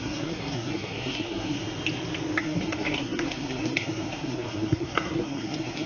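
Yellow-lentil fritters deep-frying in hot oil: a steady sizzle with many small scattered pops and crackles. A metal slotted spatula clicks against the pan now and then as the fritters are scooped out.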